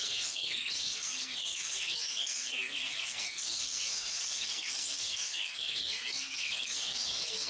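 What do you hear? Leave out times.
Budgerigars chattering and warbling without a break, a dense stream of high chirps and twitters.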